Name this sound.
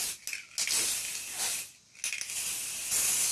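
spray can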